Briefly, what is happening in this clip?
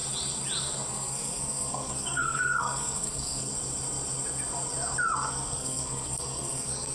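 Birds calling in the open over a steady high insect drone.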